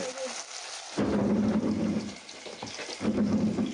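Battered pieces of shark meat deep-frying in a pot of hot oil: a steady crackling sizzle. Two loud low rumbles come over it, one about a second in and one past the three-second mark.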